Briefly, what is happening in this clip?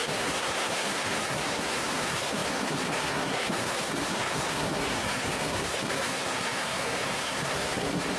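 Hurricane-driven surf breaking and washing in a steady noise, with wind buffeting the microphone.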